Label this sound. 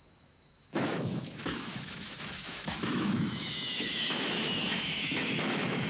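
explosion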